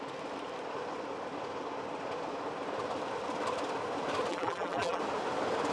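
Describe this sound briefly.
Diesel locomotive's engine running steadily as it hauls a train of coaches slowly past, with wheels clattering over the rails.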